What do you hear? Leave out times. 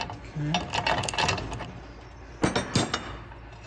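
Metal-on-metal handling of a threaded steel bushing and shaft in a steel upper control arm.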